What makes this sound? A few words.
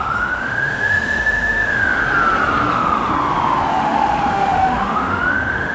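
fire engine siren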